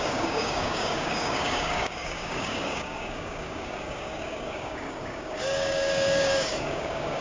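Gauge 1 model narrow-gauge trains running, a steady mechanical whir that drops in level about two seconds in. About five seconds in, a short locomotive whistle with a hiss sounds for just over a second.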